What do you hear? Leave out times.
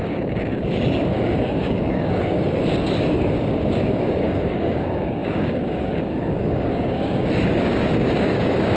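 Wind buffeting the action camera's microphone in paraglider flight.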